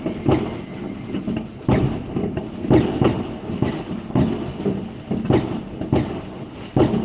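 New Year's Eve fireworks going off across a town: about ten sharp bangs at irregular intervals, over a steady background hiss.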